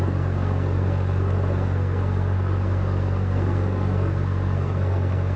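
Cessna 152's four-cylinder Lycoming engine and propeller running at a steady speed, heard from inside the cockpit as an even, low drone.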